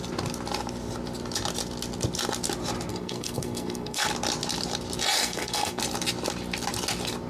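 A foil trading-card pack wrapper crinkling in the hands and being torn open, with two loud rips about four and five seconds in.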